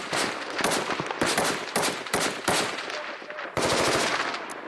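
Machine-gun fire in rapid bursts, shots cracking close together in quick irregular groups, with a denser unbroken burst near the end.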